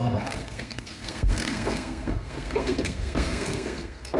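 Window blinds being opened: irregular light clicks, rattles and rustling of the slats, with one louder knock about one and a half seconds in.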